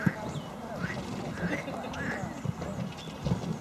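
Hoofbeats of a showjumping stallion cantering on a sand-and-gravel arena surface, a dull beat roughly every half second, with spectators chattering in the background.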